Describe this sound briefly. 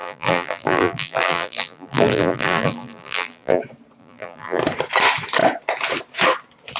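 Hockey card packs being torn open and their foil wrappers crinkled by hand.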